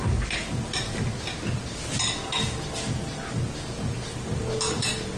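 Knife and fork clicking faintly against a plate while a piece of meat is cut: a few separate sharp clicks, with two close together near the end as the cutlery is set down.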